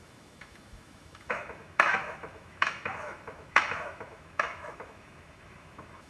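Metal spoon stirring chopped tomatoes and onions in a pan, scraping the pan in about five quick strokes between about one and a half and four and a half seconds in.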